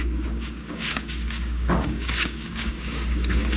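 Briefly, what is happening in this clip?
A stack of 1985 Fleer baseball cards being thumbed through by hand: a few short, soft slides and flicks of card stock against card stock.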